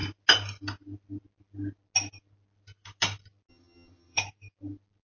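A metal spoon clinking against dishes as ground biscuit crumbs are scooped from a small bowl into a drinking glass: four short, sharp clinks about a second apart.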